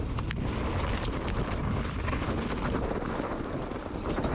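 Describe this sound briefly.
Wind buffeting an action camera's microphone as a mountain bike runs fast downhill, with tyres rolling over loose dirt and gravel and frequent knocks and rattles from the bike over bumps.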